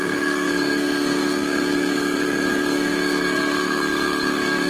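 Small electric air-sampling pump of a duct-cleanliness vacuum test running steadily with an even hum and whine. It draws air at its normal flow through the sampling nozzle, not stalled.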